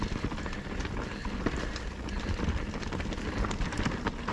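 Mountain bike riding a dirt trail: the tyres roll with a steady rumble and the bike gives frequent small rattles and clicks, with wind on the microphone.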